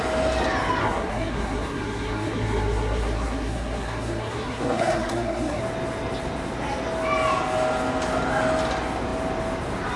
Pumpjack well behind storefront church, Los Angeles